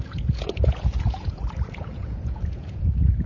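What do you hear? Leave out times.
Wading through shallow seawater.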